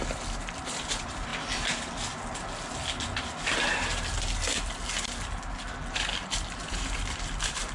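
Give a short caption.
Packaging of a new wheel bearing being opened by hand: a small cardboard box and a plastic bag crinkling and rustling, with a few small clicks and taps.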